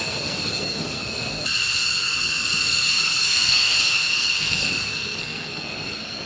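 F-15E Strike Eagle's jet engines whining at taxi power: a steady high-pitched whine of several tones over a rushing hiss. It steps up suddenly about one and a half seconds in and fades lower in the last couple of seconds.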